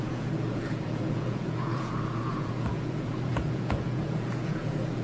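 A steady low hum, with a few light clicks as a plastic spoon stirs slime in a plastic tub.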